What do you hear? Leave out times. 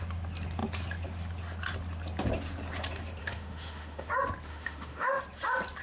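Feral-dog puppies giving short, high-pitched yips.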